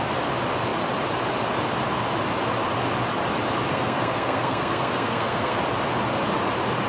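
Heavy rain pouring steadily on trees and waterlogged ground, a constant even hiss.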